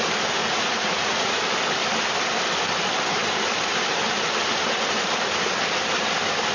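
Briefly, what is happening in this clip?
Small five-tier waterfall, thin streams of water spilling down a stepped series of rock ledges, making a steady rushing splash that doesn't change.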